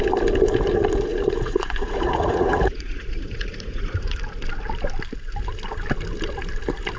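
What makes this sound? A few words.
underwater ambience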